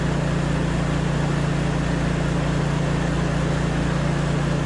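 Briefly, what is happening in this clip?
Engine running steadily at one constant speed, a loud, even hum that neither rises nor falls.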